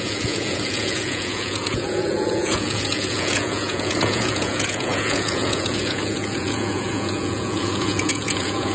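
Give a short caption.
Shark vacuum cleaner running steadily on suction through its crevice tool. Frequent small clicks and rattles come through as bits of debris are sucked off the carpet.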